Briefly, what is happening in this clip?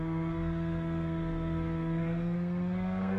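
Honda RC213V MotoGP bike's V4 engine heard from an onboard camera at racing speed.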